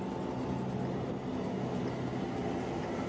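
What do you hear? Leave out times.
A tractor-trailer truck driving past on a highway: a steady low diesel engine hum under even tyre and road noise.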